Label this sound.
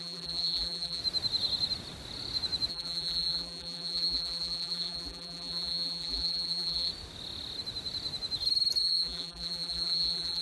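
cricket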